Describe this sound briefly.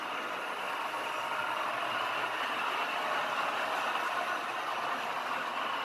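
Märklin HO model trains running on the layout's track: a steady rolling rumble of wheels and small electric motors that swells and fades slowly as trains pass.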